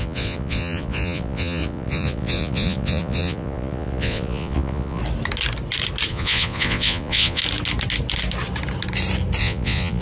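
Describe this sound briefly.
Aerosol spray-paint can hissing in many short, repeated bursts as a light coat of paint goes onto a bare steel moped frame.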